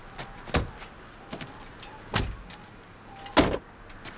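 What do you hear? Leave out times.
Car doors opening and shutting, with scattered clicks and a few heavier thuds.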